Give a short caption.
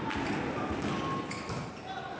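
Volleyball rally in an indoor sports hall: the ball is struck repeatedly with sharp smacks and thuds of serves, digs and spikes.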